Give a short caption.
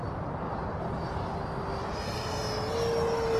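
Freewing F-22 model jet's 90mm electric ducted fan whining as it makes a low pass.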